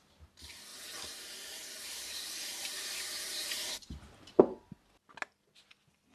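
Aerosol cleaner spraying in one steady hiss of about three seconds that cuts off suddenly, used to clean out a fuel pump body. It is followed by a single sharp knock, the loudest sound, and a few light clicks of metal parts being handled.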